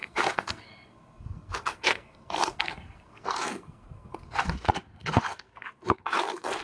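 Sneakers scuffing and scraping on an asphalt basketball court in a run of short, irregular bursts, with a basketball bouncing sharply on the asphalt a couple of times near the end as dribbling starts.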